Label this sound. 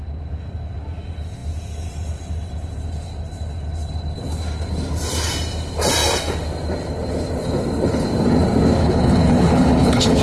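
diesel locomotive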